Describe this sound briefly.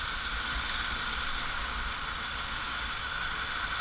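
Motorcycle riding on a wet road: steady engine and tyre noise with wind rumbling on the action-camera microphone.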